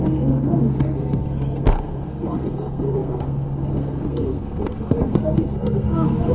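Chatter of several people crowded close around the motorcycle, over a steady low hum that weakens about one and a half seconds in. A sharp knock comes at that point, and a couple of smaller knocks follow later.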